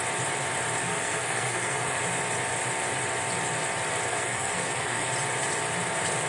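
Aquarium water circulation running steadily: a constant watery hiss with a faint steady hum.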